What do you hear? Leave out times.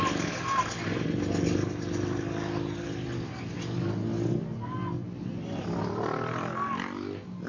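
Engines of a bus and motorcycles running as they pass close by on the street, with some rising and falling pitch, plus scattered voices.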